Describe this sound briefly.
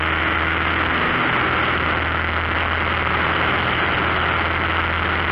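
Light aircraft's piston engine and propeller heard from inside the cockpit, running at low power.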